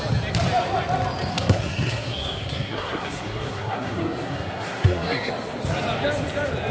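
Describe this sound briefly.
Indoor volleyball being played: the ball is struck again and again by players' forearms and hands, with brief squeaks of sneakers on the hardwood court. Players' voices carry and echo in the large hall throughout.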